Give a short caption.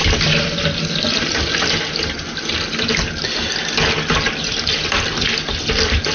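Cold kitchen tap running steadily into a bowl of water in a sink, with light splashing as hog casings are lifted and drawn through the water to rinse off their preserving salt.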